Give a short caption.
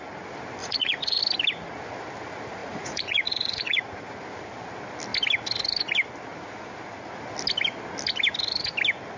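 A caged prenjak singing.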